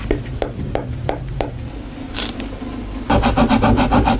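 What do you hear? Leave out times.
Close-miked paper-craft sounds.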